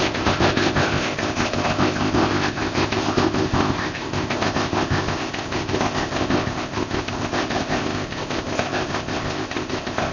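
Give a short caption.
Loaded coal hopper cars of a freight train rolling past, steady wheel-on-rail noise with a fast run of sharp clacks from the steel wheels passing over the track.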